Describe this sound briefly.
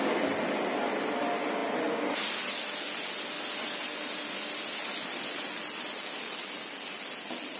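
Industrial parts-washing machine running.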